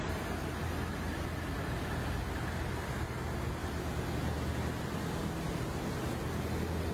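Steady traffic noise with a low engine hum, from cars driving along a road covered in floodwater.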